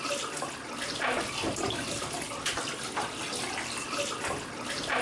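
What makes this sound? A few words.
water tap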